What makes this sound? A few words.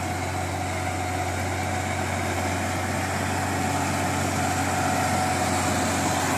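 bulldozer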